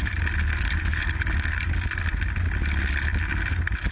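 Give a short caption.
Steady, loud low rumble of wind buffeting and ride vibration picked up by a seat-post-mounted GoPro Hero 2 while the bicycle rolls along a paved path.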